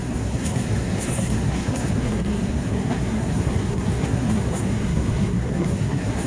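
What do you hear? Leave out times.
Diesel locomotive running along the line, heard from its cab side window: a steady engine drone over wheel and rail noise with scattered clicks.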